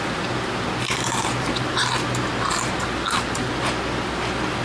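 A raw habanero pepper being bitten and chewed: crisp, wet crunches at irregular intervals, about five of them in the first three and a half seconds, then fainter chewing.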